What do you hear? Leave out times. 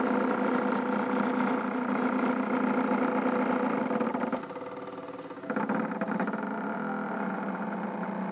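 Homemade belt-driven CNC machine built from photocopier parts running, its motors giving a steady whine of several pitched tones.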